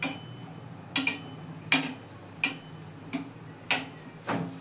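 A perforated steel spoon tapping and pressing against a flat griddle (tawa) while an egg paratha cooks, giving short sharp metallic clicks at a fairly even pace, about seven in all.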